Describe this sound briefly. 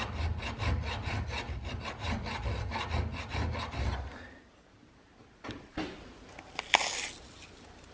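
Hand file scraping across metal vise parts clamped in a vise, in three long spells of quick back-and-forth strokes with short pauses between.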